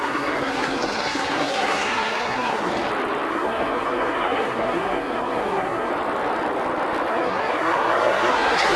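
NASCAR Modified race cars' V8 engines running flat out around the track, a continuous loud drone whose pitch wavers and glides as the cars pass, growing a little louder near the end.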